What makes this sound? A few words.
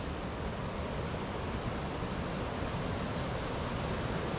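rushing water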